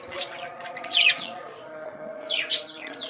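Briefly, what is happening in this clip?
Budgerigars in an aviary chirping: a run of short, quickly falling chirps, several overlapping at once, over steady held tones.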